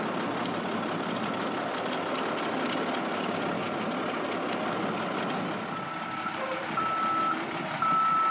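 A school bus's backup alarm starts beeping about five and a half seconds in, roughly one beep a second, over the steady noise of an engine running.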